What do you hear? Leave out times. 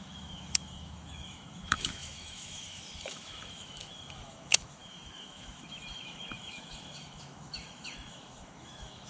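Steady outdoor chorus of insects chirping in a high, rapidly pulsing band, with a few sharp clicks.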